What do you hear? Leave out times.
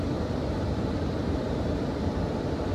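Automatic car wash heard from inside the car's cabin: a steady rush of machinery and water.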